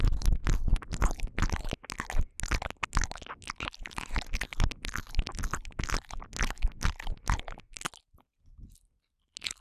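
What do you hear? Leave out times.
Intense wet mouth sounds right up against a binaural microphone, the ASMR 'ear eating' trigger: a dense run of tongue clicks, smacks and crackles, with tongue shaking.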